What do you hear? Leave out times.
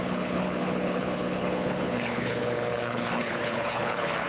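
Tractor engine running steadily under load, driving a tractor-mounted Posch post peeler as bark-covered eucalyptus logs are fed through its rotating peeling head.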